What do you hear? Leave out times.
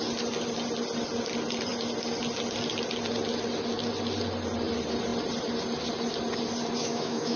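Aerosol spray paint can hissing in long continuous sprays over a steady low hum.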